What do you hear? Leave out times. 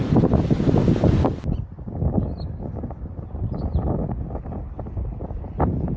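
Wind buffeting the microphone: a loud, rumbling noise full of irregular thumps.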